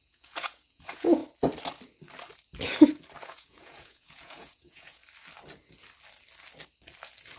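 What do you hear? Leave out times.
A hand squeezing and squishing raw ground beef and turkey meatball mixture in a glass bowl, wet with just-added beef broth.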